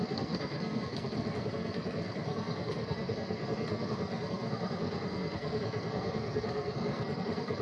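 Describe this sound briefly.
Battery-powered ride-on miniature locomotive running steadily along the track: a continuous rolling rumble from the wheels on the rails and the electric drive, with a faint steady hum on top.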